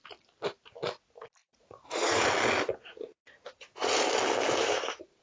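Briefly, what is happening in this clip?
Close-miked eating: crunchy chewing of cubed radish kimchi (kkakdugi).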